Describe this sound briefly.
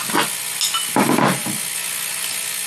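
Scattered light metal clicks and clinks of a hex key and small steel parts of a mini-lathe tailstock being worked and set down on a wooden bench, a dozen or so short knocks, some in quick pairs, over a steady faint hiss.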